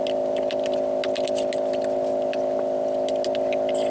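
Light, irregular clicks as the laptop's back cover is pressed on and its edge clips snap into place, heard in sped-up footage over a steady low hum of several held tones.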